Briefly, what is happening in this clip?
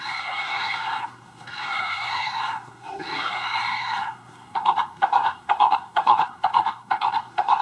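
Recorded horse sounds from a plush rocking horse's built-in sound box.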